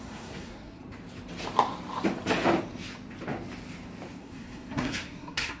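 Scattered light knocks and handling sounds, about six spread over several seconds, from hands sprinkling grated cheese onto a pizza base on a plastic tray, over a steady low hum.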